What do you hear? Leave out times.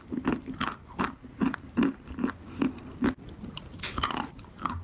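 Close-up crunching and chewing of a mouthful of chalk.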